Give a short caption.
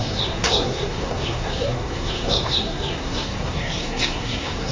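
Great spotted woodpeckers at the nest calling.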